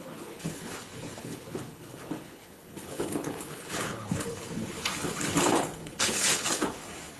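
Cloth rustling and small handling noises as clothes and things on a desk are moved about, with several louder rustles in the second half.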